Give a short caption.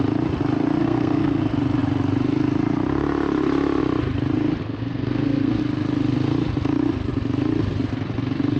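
Mini bike's Predator 212 Hemi single-cylinder engine, fitted with a Mikuni carb, header and muffler, running under steady throttle while ridden, swelling briefly a couple of times. The bike clatters and knocks over the rocky dirt trail.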